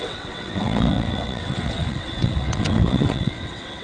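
Wind buffeting a camera's microphone aboard a sailboat under way, coming as uneven gusts of low rumble, strongest about a second in and again around three seconds, with a thin steady high tone behind it.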